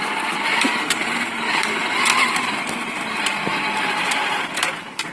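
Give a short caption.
Hard plastic wheels of a Power Wheels Jeep rolling and crunching over rough asphalt as the toy is pushed by hand, with scattered small clicks and knocks.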